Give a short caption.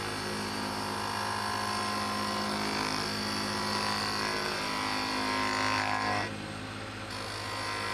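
Wood lathe spinning a magnolia blank while a hand-held turning tool cuts it: a steady motor hum under the hiss of the cut.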